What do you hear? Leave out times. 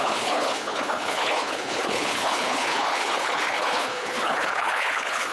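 Toyota 80-series Land Cruiser crawling down a wet, rocky trail.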